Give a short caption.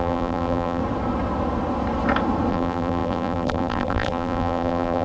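Scattered light clicks and knocks as a metal Barkbusters handguard clamp and bar are handled and fitted onto a motorcycle handlebar, with a steady background hum throughout.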